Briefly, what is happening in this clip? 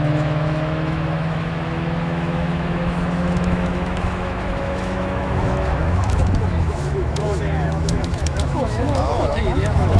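Two cars launching side by side in a drag race, their engines revving hard with the pitch climbing and falling back at each gear change.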